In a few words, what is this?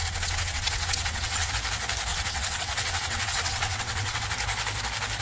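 gold pan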